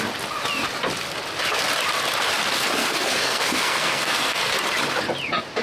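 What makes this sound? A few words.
rustling leaves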